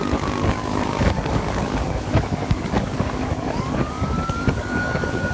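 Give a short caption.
Police car siren on a slow wail, rising, holding high.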